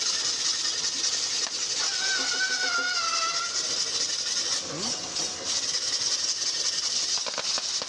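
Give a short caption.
A pair of racing bulls galloping round a circular track, towing a long wooden beam on a wheeled iron frame.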